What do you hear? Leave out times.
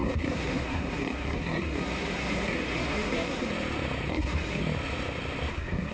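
2013 KTM 500 EXC's single-cylinder four-stroke engine running under way on a dirt trail, its pitch rising and falling with the throttle. Sharp knocks and clatter from the bike going over rough ground come through now and then.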